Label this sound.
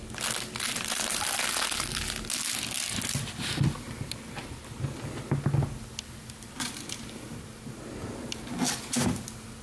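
cat tunnel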